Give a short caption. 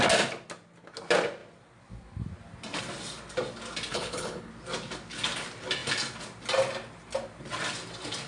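Cooked crabs being scooped out of a steel wok onto a plate with a plastic ladle: irregular clinks, clatters and scrapes of shells, ladle, wok and plate.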